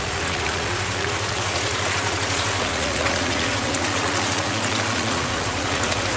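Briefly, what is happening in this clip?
Steady running water, like a stream, over a constant low hum.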